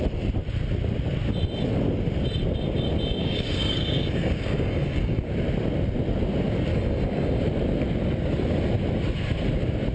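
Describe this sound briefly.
Steady rumble of a moving motorbike and wind on its camera microphone, riding through city traffic, with a few short horn toots from the traffic.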